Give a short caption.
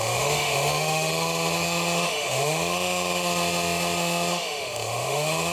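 Stihl MS381 two-stroke chainsaw ripping a log of red angico lengthwise into boards, running at high revs under load.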